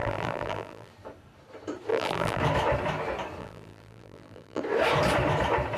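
Recoil pull-starter cranking the 19 hp Generac overhead-valve engine of a 10,000-watt generator three times: at the start, about one and a half seconds in, and about four and a half seconds in. The engine turns over easily without firing, because its run switch is still off.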